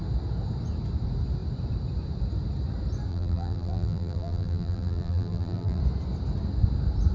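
Evening outdoor ambience: a steady, high-pitched drone of insects, over a low rumble. A few faint, short chirps come through here and there.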